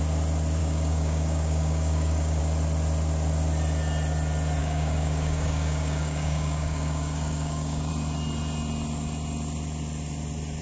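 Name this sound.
tractor engine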